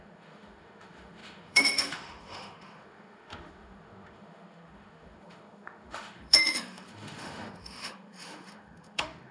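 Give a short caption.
Electric arc welding in short tacks: about eight brief crackling bursts of the arc fixing steel square-tube legs to a steel plate, separated by pauses, over a steady low hum.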